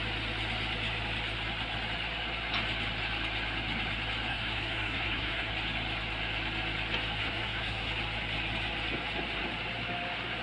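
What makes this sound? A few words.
excavator engine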